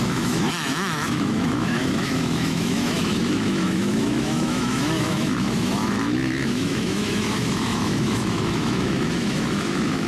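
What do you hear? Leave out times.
Several motocross bikes racing past, their engines revving up and down through the gears with overlapping rising and falling pitches.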